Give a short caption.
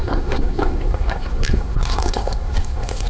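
Close-miked eating.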